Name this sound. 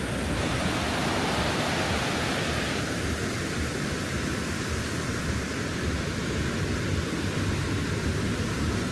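ocean surf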